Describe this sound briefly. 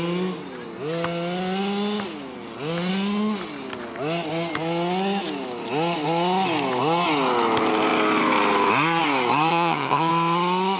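An HPI Baja 5SC RC truck's small two-stroke petrol engine revving up and down again and again as the throttle is opened and let off.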